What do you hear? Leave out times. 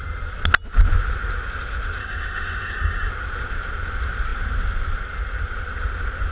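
Go-kart running on an indoor track, heard onboard: a low rumble of vibration and wind on the mounted camera under a steady whine.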